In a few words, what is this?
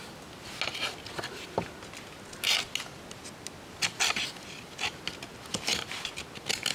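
machete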